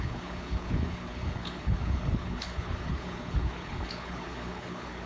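Electric fan running with a steady whir, with a few soft low bumps and small clicks while someone chews food close by.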